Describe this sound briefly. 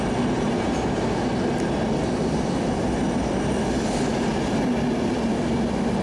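EP09 electric locomotive and its intercity coaches running through the station: a steady rumble of wheels on rails with a low hum.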